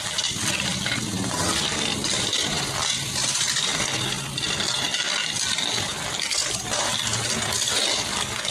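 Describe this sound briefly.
Metal spatula stirring green mussels in a steel pan, the shells clinking and clattering against the metal over a steady sizzle.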